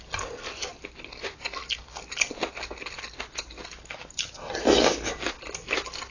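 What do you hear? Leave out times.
Close-miked eating of a bulgogi hot pot and kimchi.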